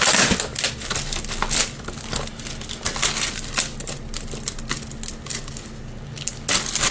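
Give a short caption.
Plastic shrink-wrap being torn and crumpled off sealed trading card boxes, in a run of sharp rips and crinkles.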